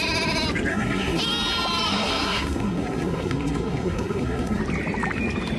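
Bleating livestock: two drawn-out bleats in the first three seconds, the second longer, over a steady low rushing noise.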